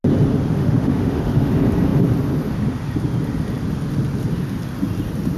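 Thunder rolling, a low rumble that is loudest in the first couple of seconds and slowly eases off.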